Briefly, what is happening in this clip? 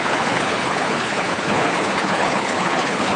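Heavy hailstorm: hailstones pelting down in a steady, dense rush, heard through an open train window.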